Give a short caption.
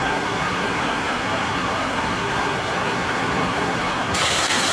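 Water from a fountain's falling jets splashing into its stone basin.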